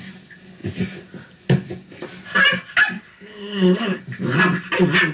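Recorded dog barks and yips played through a computer's speakers, one call after another, with a drawn-out call of wavering pitch about three and a half seconds in.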